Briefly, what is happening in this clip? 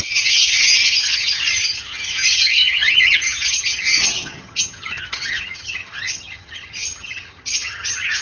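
Caged parrots chirping and squawking.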